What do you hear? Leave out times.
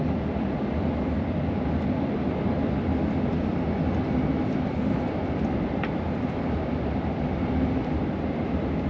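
Car driving: steady low road and tyre rumble with no change in pace.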